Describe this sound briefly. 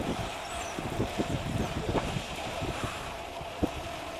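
Wind buffeting a phone microphone carried on a moving bicycle: an uneven low rumble with gusts, over a thin steady tone.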